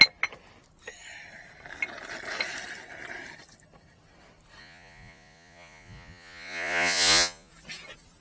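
A few sharp metallic clinks at the start, then hissing as pressurised water escapes from fire-sprinkler piping. The hiss is loudest and brightest about six and a half seconds in.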